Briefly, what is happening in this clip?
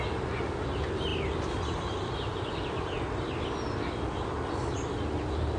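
Outdoor ambience: many short bird chirps scattered over a steady low hum.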